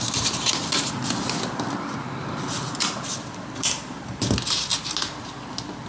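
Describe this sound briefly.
Square of origami paper being folded and creased by hand: crisp rustles and crackles of paper in irregular bursts, with quieter stretches between.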